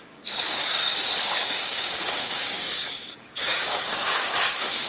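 Can of compressed air (air duster) spraying in blasts to blow dust out of an amplifier's circuit board. There is a short blast, then a long hiss of about three seconds, a brief break, and another long hiss.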